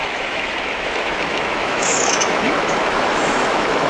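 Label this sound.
stream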